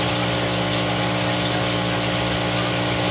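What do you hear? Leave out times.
A steady low hum made of several level tones.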